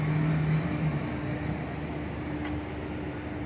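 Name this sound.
crane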